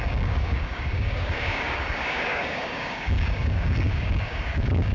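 Airbus A320-214's twin CFM56-5B turbofans running at taxi power as the airliner rolls toward the microphone: a steady rush of jet noise over a heavy, uneven low rumble. The rumble eases for about a second near the middle while the higher rush swells.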